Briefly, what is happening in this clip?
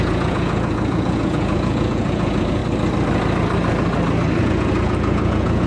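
Diesel tractor engine running steadily, heard from the driver's seat as the tractor drives.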